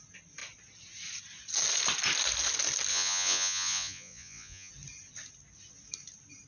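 A burst of crinkling and rustling, as of something being crumpled or handled, starting about one and a half seconds in and lasting a little over two seconds, with a few faint clicks around it.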